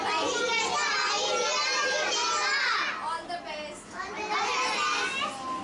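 A group of young children shouting together, their high-pitched voices overlapping, with a brief lull about four seconds in.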